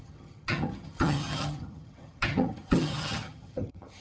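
Metal hand plane pushed along a wooden drawer side, a few scraping strokes each about half a second long as it takes off thin shavings. This is the drawer being planed down a shaving at a time toward a piston fit.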